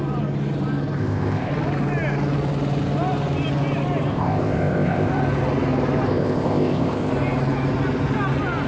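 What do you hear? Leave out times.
Crowd of people talking and calling out in a street, with many scattered voices over a steady low mechanical drone.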